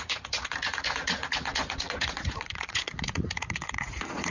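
Aerosol can of Rust-Oleum Appliance epoxy spray paint being shaken hard, its mixing ball rattling inside in a quick, steady run of sharp clicks.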